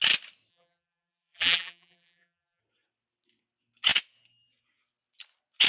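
Cordless impact wrench hammering on the primary-drive sprocket nut in four short bursts, about a second and a half apart, used in place of a sprocket-holding tool to break the nut loose.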